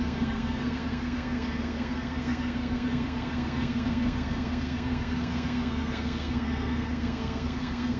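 Large seismic shake table's hydraulic machinery running, a loud steady mechanical hum with a constant low drone.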